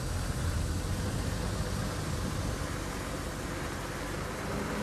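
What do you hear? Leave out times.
Safari game-drive vehicle's engine running at a low, steady rumble as it drives slowly forward along a sandy track.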